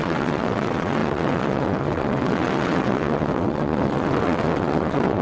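Freefall airflow rushing over a camera microphone, giving steady, loud wind noise with no break.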